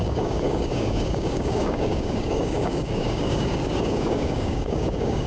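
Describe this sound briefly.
Tokyo Metro 1000 series subway train pulling into the platform and slowing, its running gear rumbling loudly.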